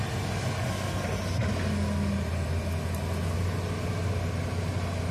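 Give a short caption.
Hitachi crawler excavator's diesel engine running steadily.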